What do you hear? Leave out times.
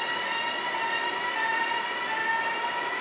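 Electric multiple-unit train pulling out of the station, its traction motors giving a whine of several tones that climbs steadily in pitch as it accelerates away.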